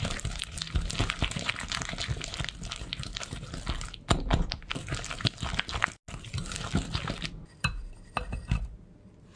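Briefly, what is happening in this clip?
Wire balloon whisk beating butter and peanut butter in a glass mixing bowl: continuous fast scraping and clicking of wire against glass.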